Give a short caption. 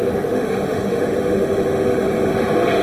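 Steady low rumble of harbour ambience.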